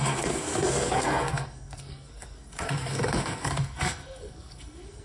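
Folding utility knife slicing through packing tape and cardboard along a box seam, in two cutting strokes of about a second and a half each, with small sharp clicks.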